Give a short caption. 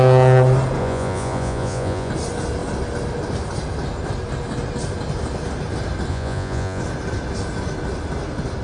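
A VL80K electric locomotive hauling a freight train, its running noise growing as it comes closer.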